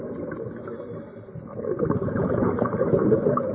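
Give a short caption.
Scuba regulator exhalations heard underwater.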